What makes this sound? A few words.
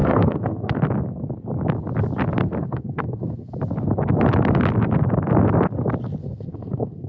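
wind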